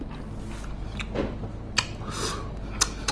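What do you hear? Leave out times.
Close-miked chewing of a soft piece of braised winter melon.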